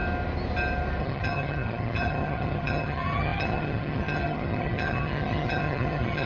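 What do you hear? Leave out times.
Diesel locomotive's engine running steadily with a low rumble and a steady whine while it turns on a railway turntable.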